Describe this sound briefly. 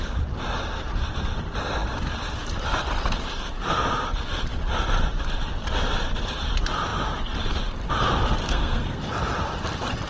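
Mountain bike descending a dirt trail at speed: steady wind buffeting on the microphone over the hiss of tyres on dirt, with repeated knocks and rattles from the bike over bumps.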